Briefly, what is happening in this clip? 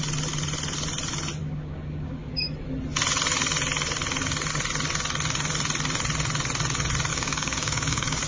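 Em Sculpt B609C electromagnetic muscle-stimulation machine running a treatment.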